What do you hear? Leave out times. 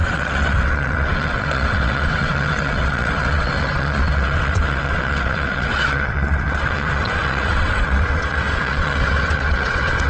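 Radio-controlled DXR2 model bulldozer pushing a heap of gravel: a steady whine from its drive motors and gearboxes over the crunch and scrape of stones rolling in front of the blade and under the tracks.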